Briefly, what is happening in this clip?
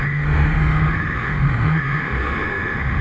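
Snowmobile engine running hard.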